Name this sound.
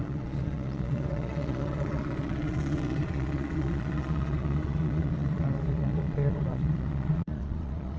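ambient noise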